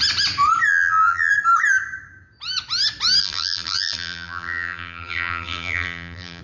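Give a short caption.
Black-throated laughingthrush singing.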